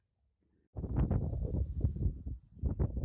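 A foal rolling on her back in grass: loud, rough, irregular rustling and scuffing that starts abruptly about half a second in.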